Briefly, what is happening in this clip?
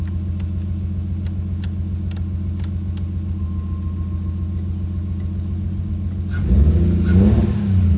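Turbocharged Nissan RB20 straight-six in an S13 idling steadily.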